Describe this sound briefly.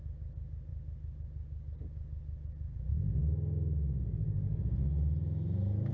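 2018 Subaru STI's turbocharged 2.5-litre flat-four, on a COBB Stage 3 flex-fuel tune running E85, heard from inside the cabin: idling.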